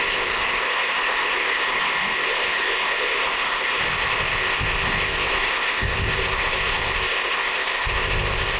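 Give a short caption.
Four-cylinder V-type model Stirling engine running steadily, its pistons and crank making a fast, even mechanical whirr.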